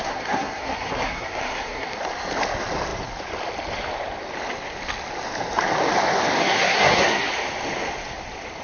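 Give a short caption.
Shallow surf washing and lapping, with some wind noise.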